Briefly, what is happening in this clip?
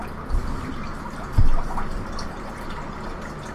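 Handling noise: a few dull low thumps.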